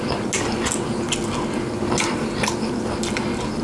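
Close-miked chewing of a mouthful of chili-covered fries, with wet mouth smacks and clicks at an irregular pace, about a dozen over four seconds.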